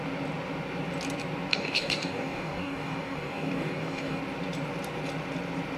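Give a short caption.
Light metallic clinks of a steel timing chain and camshaft gear being handled and fitted by hand.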